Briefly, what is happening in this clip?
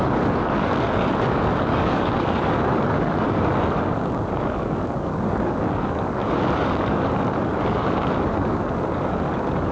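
Airflow rushing over the small onboard keychain camera's microphone on a Radian RC glider in flight.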